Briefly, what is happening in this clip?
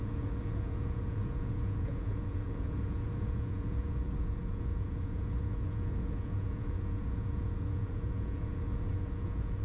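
Airbus A220 cabin noise heard from a seat over the wing: a steady deep rumble of airflow and its Pratt & Whitney PW1500G geared turbofan engines, with a few constant hum tones running through it.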